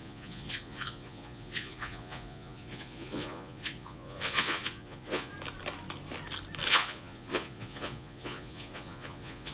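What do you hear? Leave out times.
Close-up chewing and wet lip-smacking of someone eating braised pig trotters, an irregular run of sticky mouth clicks with a few louder smacks, along with the soft tearing of the meat by gloved hands.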